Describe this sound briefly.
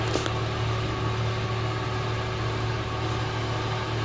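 Steady low hum of a small motor.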